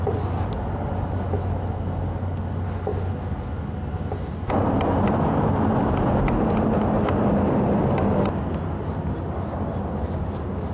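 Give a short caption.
Chef's knife slicing jalapeño, lime and ginger on a wooden cutting board.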